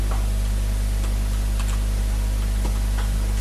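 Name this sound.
electrical hum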